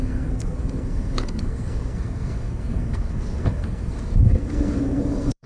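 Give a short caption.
Steady low wind rumble on the microphone, with scattered knocks and handling bumps as a caught tautog on a rope stringer is handled on a wooden dock.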